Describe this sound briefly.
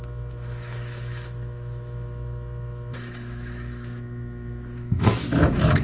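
A steady electrical hum.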